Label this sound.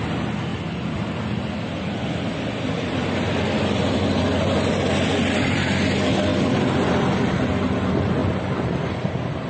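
traffic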